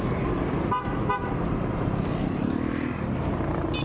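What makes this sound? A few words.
vehicle horn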